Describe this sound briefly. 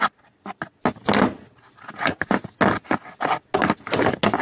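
Chrome-vanadium oxygen-sensor sockets being handled in a plastic case: a run of clinks and knocks, metal on metal and on plastic. The loudest.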